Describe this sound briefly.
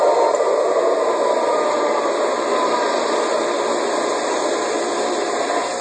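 Model railroad train running on ceiling-suspended track: a steady whirring rumble of motor and wheels on the rails.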